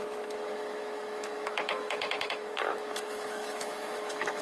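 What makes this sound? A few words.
hammer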